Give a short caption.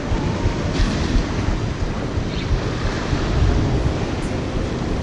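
Ocean swell surging and washing over a rock ledge, with wind buffeting the microphone.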